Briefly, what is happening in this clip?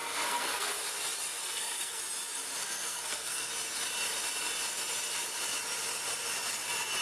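Benchtop table saw ripping plywood sheets: the motor runs with a steady high whine under the noise of the blade cutting through the wood.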